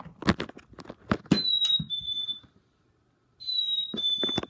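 A few knocks, then two high-pitched whistle-like tones about a second long each, the second starting about two seconds after the first; each steps slightly down in pitch partway through.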